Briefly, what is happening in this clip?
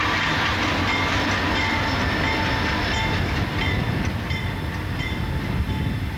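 Passing freight train.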